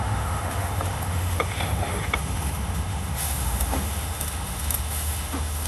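Pancake batter sizzling as it is ladled into a hot oiled frying pan, over a steady low rumble, with a couple of light sharp clicks about one and a half seconds in.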